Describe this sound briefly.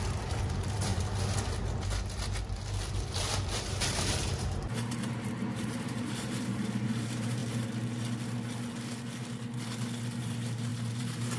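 Thin disposable plastic gloves and cling film crinkling and rustling as hands knead and wrap soft mochi dough, an irregular run of soft crackles.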